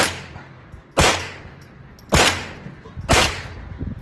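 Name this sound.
rifle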